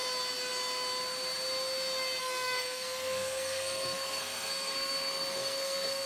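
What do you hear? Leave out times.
A router in a router table, with a shop vacuum attached, running together with a steady high whine as a 45° chamfer bit cuts along a board's edge.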